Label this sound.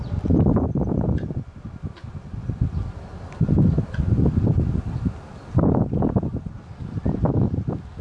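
wind noise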